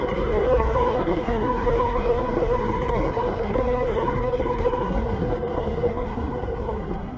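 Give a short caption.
Electric multiple-unit passenger train running by.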